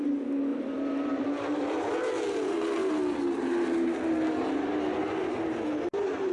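Moto2 racing motorcycles' Honda 600 cc inline-four engines running hard on track, their pitch rising and falling as they accelerate and ease off through the corners. There is a split-second break in the sound near the end.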